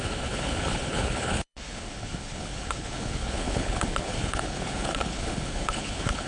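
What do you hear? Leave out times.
Wind rushing over the microphone with surf washing over a shallow beach.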